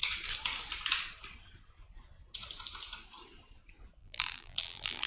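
Computer keyboard being typed on in three short runs of rapid keystrokes, with brief pauses between them.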